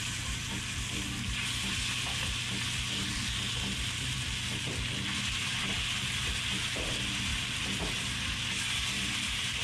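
Pieces of seasoned grouper fillet sizzling in hot avocado oil in a stainless steel skillet on high heat as they are laid in one at a time, with a steady hiss and occasional pops.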